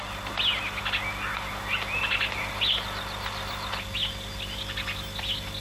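Small birds chirping and twittering in quick, repeated short calls, over a low steady hum.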